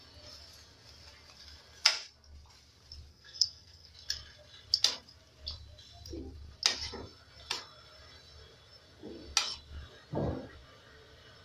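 Metal kitchen tongs clicking and tapping against a stainless steel pot as spinach leaves are pressed into boiling water: several sharp, irregularly spaced clinks a second or so apart.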